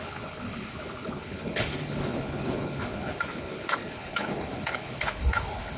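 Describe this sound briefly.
A series of about ten sharp, irregularly spaced clicks over a faint hiss.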